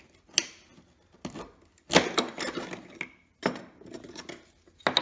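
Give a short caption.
Hands working on small wooden player-piano pouch blocks at a workbench, pulling out an old leather pouch: scattered clicks and light knocks of wood on the bench.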